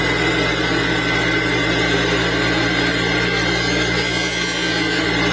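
Juiceman Jr. juicer's electric motor running at speed, spinning its plastic hub with a steady hum and whine. About three and a half seconds in, a metal file scrapes lightly against the spinning hub for a second or two, adding a high hiss, as the nub is trimmed down to fit.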